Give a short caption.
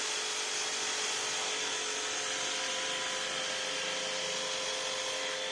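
Aimex pressure washer running steadily, its motor and pump giving a steady whine under the hiss of the high-pressure water jet spraying onto a van's body.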